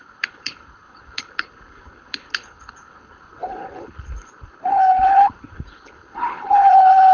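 A person clicking their tongue in three quick pairs, then whistling three held notes on one low pitch, each bending upward at the end, the last about a second and a half long.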